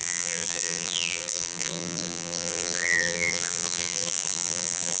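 Nylon groundsheet rustling as it is laid down, with footsteps in grass and leaf litter, the rustle heavier in the second half. Behind it a pigeon coos in a steady repeating series and small birds call.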